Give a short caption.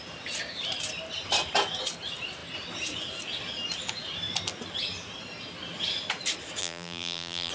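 A knife cutting a tomato by hand over a pan, with tomato pieces dropping into the water in the pan in light, scattered clicks and plops. Small birds chirp faintly in the background.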